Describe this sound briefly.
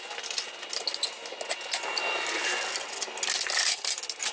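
Metal clinks and rattles of bolts and an engine stand's mounting head being fitted to the back of an engine block.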